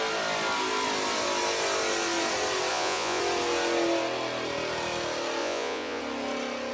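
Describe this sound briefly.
Ford Mustang's Gen 1 Coyote 5.0 L V8, on E85 with full bolt-ons, running hard at high revs on a chassis dyno during a power pull.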